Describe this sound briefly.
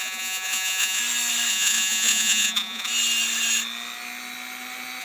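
Dremel rotary tool spinning an abrasive stone against a small rifle extractor, grinding its edge sharper so it can grip spent cases.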